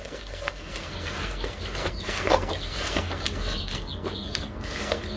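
Young chicks peeping in many short, quick chirps, with a hen clucking now and then. Underneath runs the rustle of a hand stirring dry grain feed in a plastic bowl.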